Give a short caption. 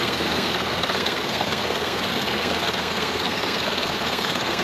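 US Coast Guard Jayhawk rescue helicopter hovering close by, a loud steady rush of rotor and turbine noise with a fast low beating from the blades.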